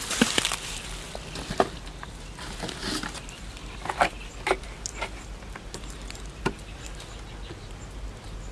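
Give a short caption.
Clicks, crinkles and rustles of plastic packets and a plastic tub being handled as chili flakes and sauces are shaken and poured onto raw pork intestines.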